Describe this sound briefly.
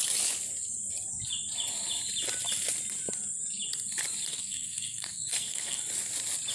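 Hands rustling through grass and handling a woven plastic sack and line while a freshly caught snakehead is put into the sack, with scattered short clicks and crackles. A steady high-pitched drone runs underneath, with a few short chirps.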